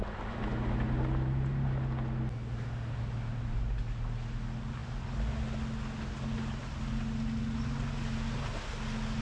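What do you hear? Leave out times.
Jeep engine running at low speed, its pitch wavering up and down with the throttle under a steady hiss, heard from inside the cab.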